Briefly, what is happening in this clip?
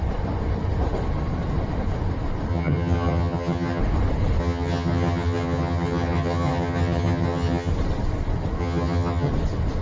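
Hankyu electric train running, heard from inside the front car: a steady rumble of wheels on rail with a few clacks over the rail joints.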